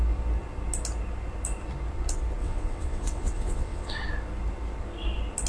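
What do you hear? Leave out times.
A few scattered sharp clicks of a computer mouse and keyboard during code editing, over a steady low hum.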